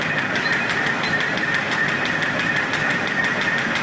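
Paper bag making machine running steadily: a continuous mechanical whir with a steady high whine and a fast, even ticking of its repeating cycle.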